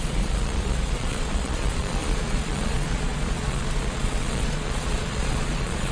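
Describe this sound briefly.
Vehicle engine idling steadily: a low, even hum under a constant hiss.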